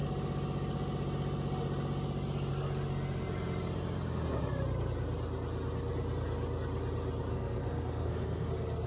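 John Deere 5050D tractor's three-cylinder diesel engine, fitted with a modified injection pump and turbo, running steadily while it pulls a 20-disc hydraulic disc harrow. About halfway through, the engine note drops a little and settles at a lower, steady pitch.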